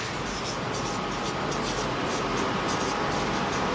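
Marker pen writing on a whiteboard: a quick run of short scratchy strokes as letters are formed, over a steady low room hum.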